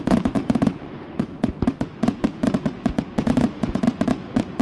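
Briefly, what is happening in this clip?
Senatore Fireworks display: aerial shells burst into long crackling hisses that swell in three waves, with a few sharp bangs among them.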